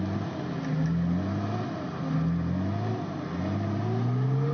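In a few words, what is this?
car engine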